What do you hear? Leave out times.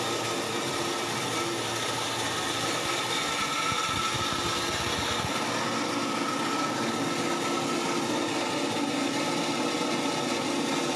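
Small electric cattle-feed pellet mill running under load, pressing feed mash into pellets: a steady machine hum with a grinding rub and a few held tones that never let up.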